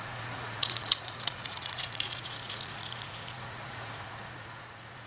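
Close-up wet mouth and eating sounds: a cluster of sharp, wet clicks from about a second in for two to three seconds as food is put into the mouth, over a steady low hum.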